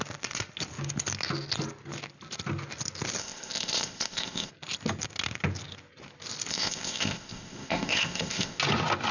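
Freezer frost crunching and crackling as chunks of it are broken and handled, in irregular clusters of sharp snaps with a denser run near the end.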